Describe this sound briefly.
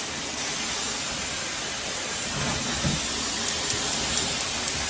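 Handheld hair dryer blowing a steady hiss of air while hair is dried straight with a round brush, swelling a little now and then as the dryer is moved.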